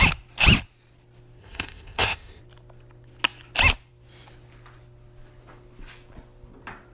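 About five sharp clacks and knocks spread over several seconds, with fainter ticks between, as step drill bits and their packs are handled, over a steady low hum.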